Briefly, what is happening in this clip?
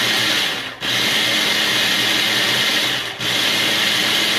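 Small electric food processor running, its motor head pressed down to give a thick cauliflower purée a last blend.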